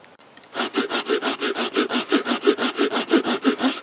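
Folding hand saw cutting across a bark-covered log in rapid, even back-and-forth strokes, the teeth rasping through the wood. The sawing starts about a second in and stops shortly before the end.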